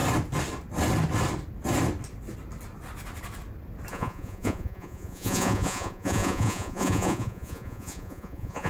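Hand file scraping across the cutters of a chainsaw chain as it is sharpened, a rasping stroke on each push. The strokes come in two runs of about three, with a pause and a few lighter strokes between.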